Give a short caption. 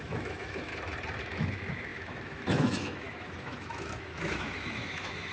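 Tractor diesel engine running steadily while its hydraulic tipping trailer dumps soil.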